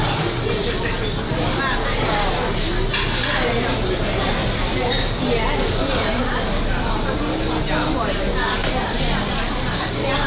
Market, Zhongle Rd., Minxiong Township - Walking in the market
Walking in the market, Traffic sound